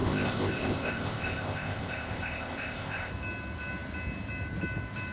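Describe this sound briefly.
Loaded grain train rolling past, its wheels clacking in a repeating pattern over the rail joints.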